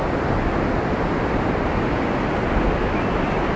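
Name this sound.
ocean waves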